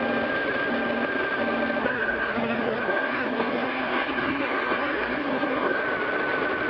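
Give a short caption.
A bicycle rolling along a paved path at a steady speed: a rough rolling noise with a steady high whine that holds nearly the same pitch throughout.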